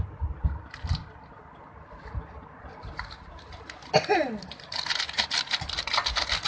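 Plastic spice packet crinkling as tandoori masala powder is shaken out of it into a steel bowl of chicken: a rapid, dense crackle over the last few seconds, after a few soft knocks and clicks near the start.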